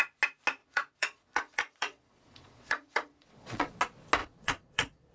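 Rubber mallet tapping an aluminium Tuttle-to-top-plate adapter on a carbon foil mast, shifting and seating it. Quick, even knocks about four a second, a break with a single harder strike about two and a half seconds in, then the tapping resumes at a slightly slower pace.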